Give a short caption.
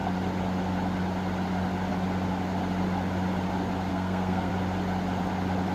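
A steady low machine hum, unchanging throughout, with no distinct knocks or clicks over it.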